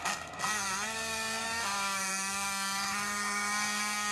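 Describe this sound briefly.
Small two-stroke gas engines of 1/5-scale RC drag cars running and revving.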